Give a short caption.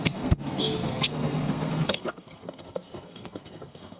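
Crushed biscuit crumbs scraped and pressed with a silicone spatula, with many small clicks and scrapes.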